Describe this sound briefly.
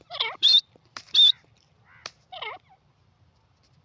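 Grey francolin calling.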